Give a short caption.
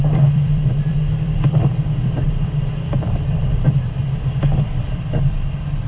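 Car driving on a wet, slushy highway, heard from inside the cabin: a steady low engine and tyre drone, with scattered light ticks of sleet and rain hitting the windshield.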